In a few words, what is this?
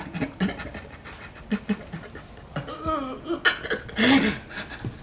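man panting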